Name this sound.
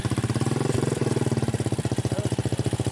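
engine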